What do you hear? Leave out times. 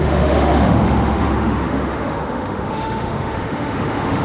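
Steady rushing wind on the microphone, mixed with road noise, while riding a recumbent trike across a road.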